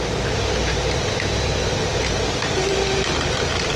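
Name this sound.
computer mouse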